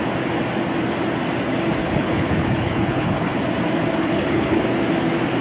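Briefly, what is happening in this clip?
Jet airliner engines running steadily, heard at a distance at an airport. First comes a Boeing 787 taxiing.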